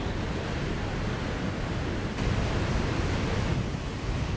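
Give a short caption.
Mountain river rapids rushing through a rocky gorge.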